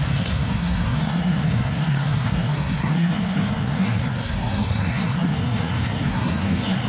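Steady low rumble with a high, even whine above it that dips briefly about every two seconds.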